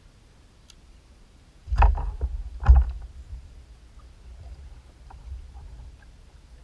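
Knocks and thuds on a plastic kayak hull: a clattering cluster about one and a half seconds in and a sharper knock a second later, then a few light clicks.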